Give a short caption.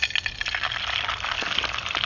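Campfire crackling under a steel frying pan.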